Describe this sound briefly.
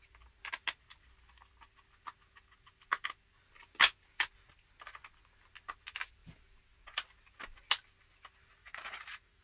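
Irregular small clicks and short scrapes of a T8 Torx screwdriver backing the screws out of a Dyson DC24's brushroll housing, with screws and the tool being handled. A faint steady hum sits underneath.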